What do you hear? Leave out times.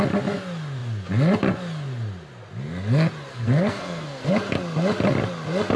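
Porsche 911 GT3 RS flat-six engine free-revving in quick throttle blips, a dozen or so in a row, each climbing sharply and falling straight back, with crackles at the tops of the revs.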